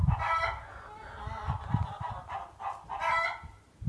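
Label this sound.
animal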